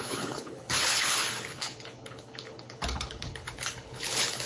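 Handling noises as a rifle is set on a weighing scale: scattered clicks and rustling, with a soft thump about three seconds in.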